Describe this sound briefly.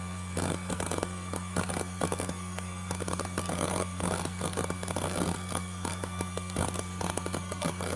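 ExcelStor Technology CT210 10.2GB hard drive spinning with a steady hum while its heads seek in irregular clicks and chatter as Windows XP saves settings and shuts down.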